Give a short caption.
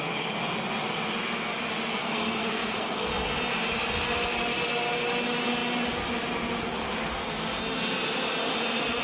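Racing kart engines running at high revs on the track, a continuous buzz whose pitch rises and falls as the karts accelerate and slow through the corners.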